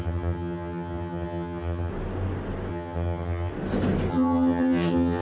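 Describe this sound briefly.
OTIS 2000 hydraulic lift car with a steady low hum as it arrives and settles at the floor.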